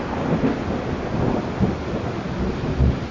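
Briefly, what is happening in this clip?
Thunder over steady rain.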